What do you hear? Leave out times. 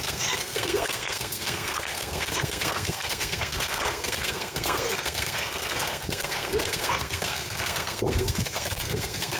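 Hooves of a Quarter Horse filly and a mare trotting on sand, a quick, uneven patter of hoofbeats.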